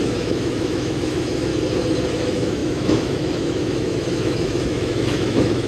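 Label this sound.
tractor engine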